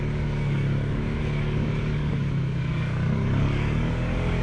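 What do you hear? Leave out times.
ATV engine running steadily as it is ridden along a trail.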